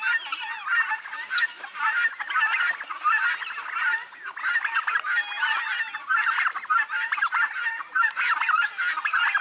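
A flock of helmeted guineafowl calling noisily: many harsh, rapidly repeated calls overlapping without a break.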